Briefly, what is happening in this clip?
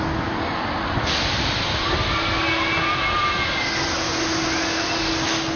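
Rushing wind and motion noise on a phone microphone riding a spinning amusement ride, over a steady low hum.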